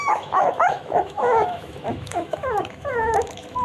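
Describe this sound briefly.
American bulldog puppies whimpering and whining as they settle to sleep.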